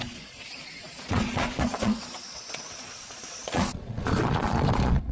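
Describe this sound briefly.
Disposable plastic lighters cracking and popping under a slowly rolling car tyre: scattered sharp cracks.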